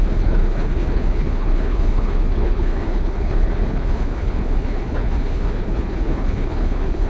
Dongmen - in the MRT Station